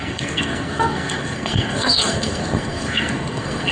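Domestic chickens feeding: faint clucking and short high peeps from hens and a chick, with a few light taps and one louder falling call about two seconds in.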